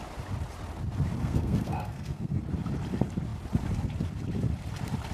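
Wind buffeting the microphone: a loud, uneven low rumble that swells about half a second in and eases near the end.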